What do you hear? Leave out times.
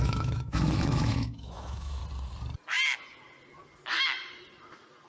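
A run of different animal calls.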